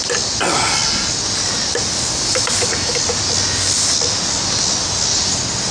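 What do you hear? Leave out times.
Steady high chirring of insects in grass, with a few light clicks and knocks from handling the Maytag 92 engine and its flywheel.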